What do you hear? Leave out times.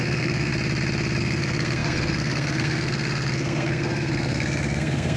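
A boat's single-cylinder diesel engine running steadily at a constant speed.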